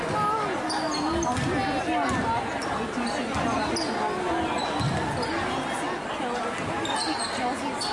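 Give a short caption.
Basketball gym noise: crowd chatter, sneakers squeaking on the hardwood and the ball bouncing during live play.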